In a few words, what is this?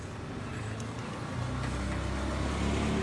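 welding torch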